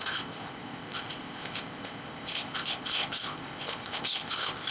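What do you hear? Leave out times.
Small scissors of a stainless-steel multitool snipping through paper: a run of short, irregular snips, the blades cutting cleanly.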